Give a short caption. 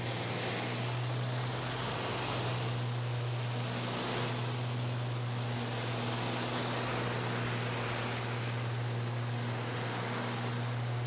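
Steady drone of the de Havilland Mosquito's twin Rolls-Royce Merlin V12 engines and propellers at cruise, heard from inside the aircraft, with a strong low hum and air rushing past.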